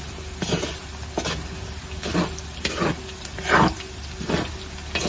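Wooden spatula stirring and scraping pork intestines as they crisp in a large aluminium wok, in repeated strokes a little more than one a second, over a faint steady hum.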